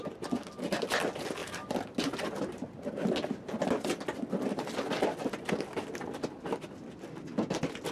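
A cardboard box being opened by hand: irregular scraping and rustling with sharp crackles and clicks as the flaps and packing are pulled apart.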